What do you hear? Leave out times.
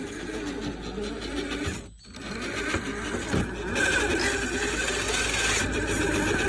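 A radio-controlled rock crawler's electric motor and gearbox whining. The pitch rises and falls with the throttle as it crawls over tree roots.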